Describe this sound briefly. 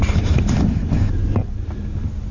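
Rustling and a few light knocks as a handheld camera is moved about under a truck, over a low steady hum.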